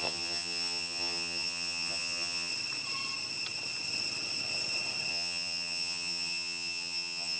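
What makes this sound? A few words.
insects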